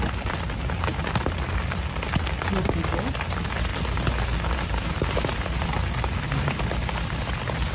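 Raindrops tapping irregularly on a Naturehike VIK1 tent's fabric, heard from inside the tent over a steady low rumble.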